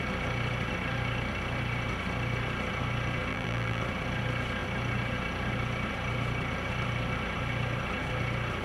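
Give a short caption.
An automotive A/C refrigerant service station running through one stage of its cycle.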